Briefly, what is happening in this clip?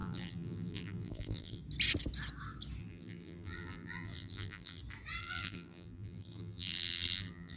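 Female blue-crowned hanging parrots (serindit) calling: quick bursts of short, very high-pitched chirps.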